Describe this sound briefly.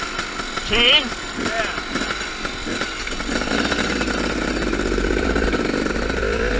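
2015 KTM 250 SX two-stroke dirt bike engine heard from onboard, revving up and falling off again and again while riding.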